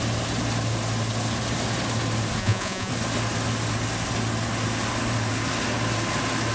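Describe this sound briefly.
Deutz-Fahr 6090 HTS combine harvester running under load as it cuts barley: a steady low engine drone over a broad, even rush of machinery noise.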